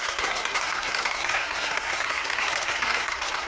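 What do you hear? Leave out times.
Theatre audience applauding at a scene's end.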